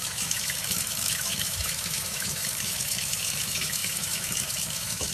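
Kitchen tap running steadily into a stainless steel sink, cutting off suddenly near the end.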